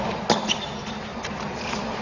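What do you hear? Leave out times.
A tennis ball being struck by rackets and bouncing on a hard court.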